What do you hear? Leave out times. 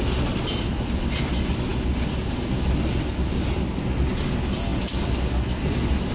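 Steady engine and road noise inside a car's cabin while driving at speed: a constant low rumble with a hiss of tyre and wind noise over it.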